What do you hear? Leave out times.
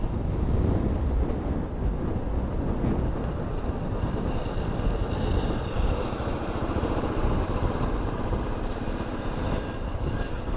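Motorcycle on the move, its engine running under a loud, steady rush of riding noise.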